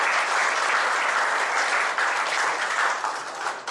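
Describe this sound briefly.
Audience applauding.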